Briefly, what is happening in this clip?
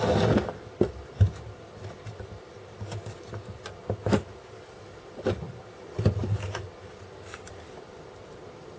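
Plastic housing parts of a desoldering gun being handled and pressed together by hand: irregular clicks and knocks.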